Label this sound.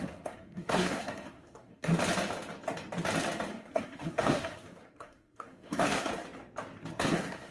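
leaf blower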